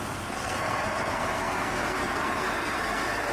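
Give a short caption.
Diesel engines of fire trucks running and moving off.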